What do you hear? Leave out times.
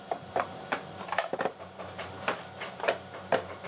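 Cordless Makita drill/driver driving screws into wood in repeated short runs, heard as clusters of rapid clicks and knocks, over a steady hum.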